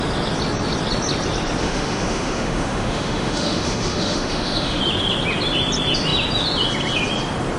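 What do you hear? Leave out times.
Small birds chirping.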